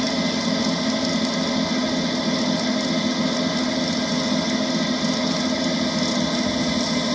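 Ride-on miniature Western diesel-outline locomotive's power unit running steadily at low speed, a continuous engine drone that holds its pitch.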